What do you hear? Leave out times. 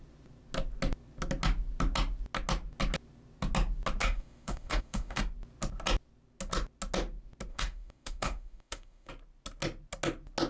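Small neodymium magnet balls clicking and snapping together as they are pressed into place by hand: a rapid, irregular run of sharp clicks.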